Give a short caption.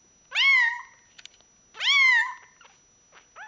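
Newborn Bengal kitten mewing loudly.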